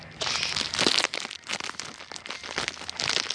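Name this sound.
crunching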